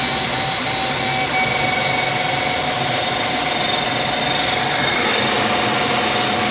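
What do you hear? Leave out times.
Steady rush of airflow over the canopy and fuselage of a Grob G103 Twin Astir II glider in gliding flight, heard inside the cockpit. Faint thin whistles at a few steady pitches come and go over the rush.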